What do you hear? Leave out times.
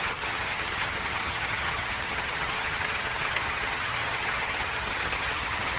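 Steady rain falling on tree leaves and bare ground.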